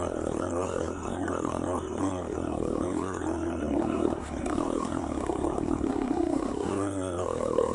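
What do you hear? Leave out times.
KTM 450 XCF dirt bike's single-cylinder four-stroke engine running under way, the revs rising and falling with the throttle.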